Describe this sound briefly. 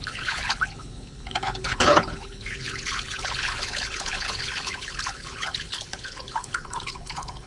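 Water splashing and sloshing as jute leaves (ewedu) are washed by hand in a strainer dipped in a basin of water, in two longer spells of splashing with quieter trickling between. Occasional sharp knocks of the strainer against the metal basin.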